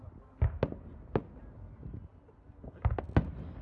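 Aerial fireworks shells bursting overhead: sharp bangs in quick succession just over half a second in, another about a second later, and a rapid group of three around three seconds in, over a low rumble.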